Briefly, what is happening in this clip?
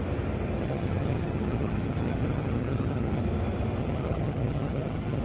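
A tugboat's diesel engine running steadily under way while it tows a loaded coal barge, a constant hum over heavy engine and water noise, with a few faint knocks.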